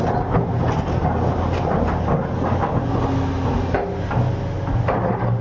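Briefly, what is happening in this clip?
Hitachi hydraulic excavator's diesel engine running steadily under load while its bucket shoves a large boulder, with frequent knocks, scraping and crunching of rock on gravel and steel.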